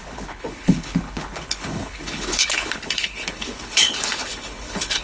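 Scattered light clicks and knocks from handling cables and metal crocodile clips, a few sharper ticks among them.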